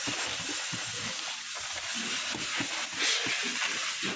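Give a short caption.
Corded electric screwdriver driving screws into a plastic keyboard case.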